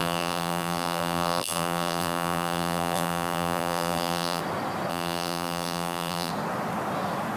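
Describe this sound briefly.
Small scissors snipping twigs off a young bonsai.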